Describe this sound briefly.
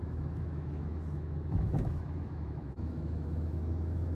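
Road and engine noise inside a moving car's cabin: a steady low rumble.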